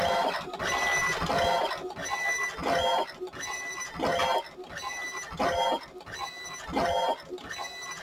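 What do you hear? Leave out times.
ALPS MD-5500 thermal transfer printer running through a print pass.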